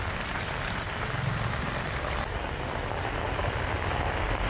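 Steady rain falling, an even hiss with no distinct strokes. The hiss turns duller about halfway through.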